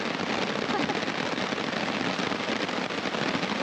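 Heavy rain falling, a dense, steady crackle of drops striking a surface close by.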